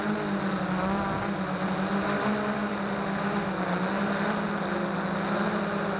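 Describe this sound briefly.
Freex Skyview quadcopter's motors and propellers in flight, heard close up through the onboard camera: a steady buzzing hum whose pitch wavers slightly as the motors adjust speed.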